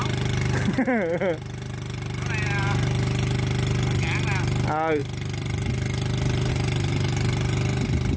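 Kato HD512 excavator's diesel engine running steadily at idle, a little louder from about one and a half seconds in, with laughter and a few short called words over it.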